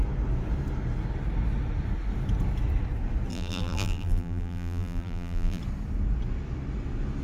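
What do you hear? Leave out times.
Steady road and engine noise heard inside a moving car's cabin, a low rumble of tyres and engine.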